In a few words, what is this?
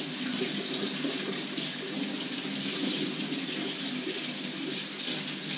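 water tap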